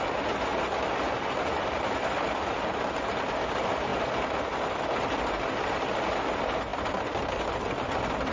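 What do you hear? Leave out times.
Steady hiss of heavy rain and rushing floodwater.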